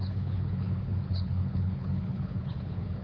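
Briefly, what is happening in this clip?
Steady low rumble, with short faint high chirps, likely birds, scattered through it.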